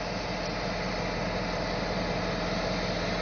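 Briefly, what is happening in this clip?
EMD GP38 diesel-electric locomotive's 16-cylinder two-stroke diesel engine running steadily at low throttle as the locomotive creeps through the yard.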